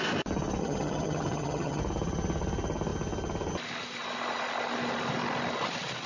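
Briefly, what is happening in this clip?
Helicopter noise across several cuts. A loud rushing noise comes first.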